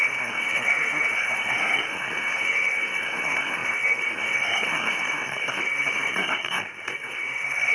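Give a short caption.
Shortwave radio receiving the HSW64 Bangkok meteorological radiofax on 7395 kHz: one steady high tone from the fax signal over loud hiss and static, dipping briefly in a few short fades.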